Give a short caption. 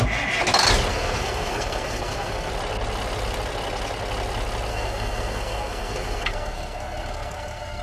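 Semi truck's diesel engine running.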